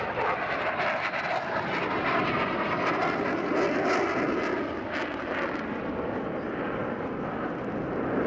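Boeing F/A-18 Super Hornet's twin General Electric F414 turbofans heard from the ground as the jet flies overhead: steady, rough jet noise with sharp crackles between about two and a half and five and a half seconds in.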